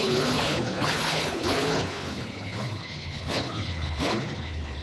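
Hurricane Force monster truck's engine revving up and down for the first couple of seconds, then running at a low, steady pitch.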